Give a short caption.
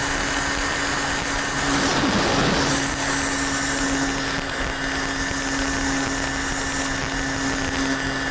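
Motor and propeller of an FPV radio-controlled model airplane, heard through the onboard camera's microphone under heavy wind rush. The motor's pitch rises and falls with throttle and manoeuvres.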